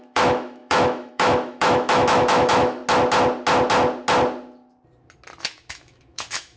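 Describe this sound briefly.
FN 509 9mm pistol fired in two strings of shots, each ringing off the walls of an indoor range.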